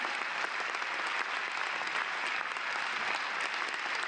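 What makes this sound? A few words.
applause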